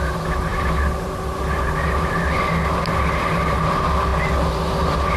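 Electric unicycle ridden at speed: a steady motor whine over low wind and road rumble, with a single sharp click a little over two and a half seconds in.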